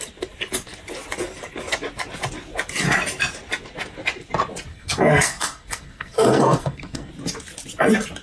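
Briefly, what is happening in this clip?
Close-miked eating sounds: noodles slurped in several short loud bursts, with chewing and mouth noises between.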